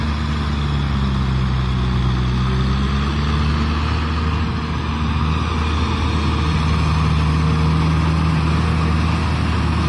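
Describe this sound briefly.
Kubota M6040SU tractor's four-cylinder diesel engine running steadily under load as it drives a rotavator through flooded paddy mud.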